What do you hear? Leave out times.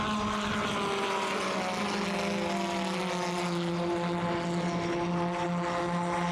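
Pulsejet engines of model aircraft in flight, running with a loud, steady low drone full of overtones.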